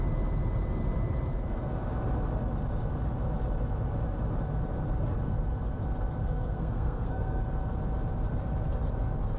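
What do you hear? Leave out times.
Steady engine drone and road noise heard inside the cab of a Peterbilt 389 tractor-trailer at highway speed. A thin high whine sits over it through the first two-thirds, and the sound shifts at about that point.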